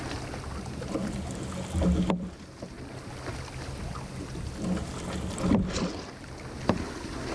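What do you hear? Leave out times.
Sailboat under spinnaker moving through the water: steady wind and water noise, with frequent short knocks and thumps from the deck and rigging.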